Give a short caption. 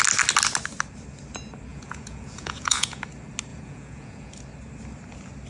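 Plastic film crinkling and crackling as it is peeled back off the surface of a tin of letterpress ink.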